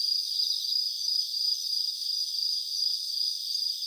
Takano, Ritto City, Shiga Prefecture, Japan - Crickets in Takano Playground
Crickets at night in the trees between Takano Shrine and Takano Playground. Note: Traffic noise was reduced with a high-pass filter in Audacity.
8 September 2013